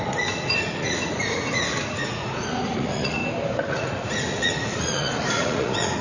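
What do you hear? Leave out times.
Eating-place background: a steady din with frequent light clinks and taps of glassware and cutlery.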